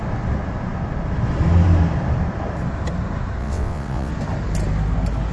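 Car cabin noise while driving in slow highway traffic: a steady low engine and road rumble, with a low hum swelling briefly about one and a half seconds in.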